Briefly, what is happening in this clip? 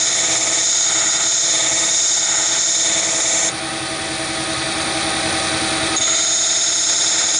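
A Chinese mini lathe spins up to its fastest spindle speed.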